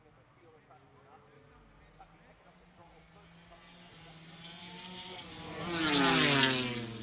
Silverstone Circuit, Towcester, UK - british motorcycle grand prix 2021 ... moto grand prix ...
moto grand prix free practice two ... maggotts ... dpa 4060s to Zoom H5 ...
27 August 2021, ~14:00